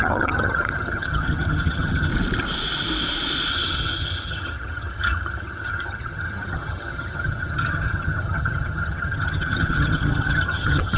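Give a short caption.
Underwater scuba breathing through a regulator.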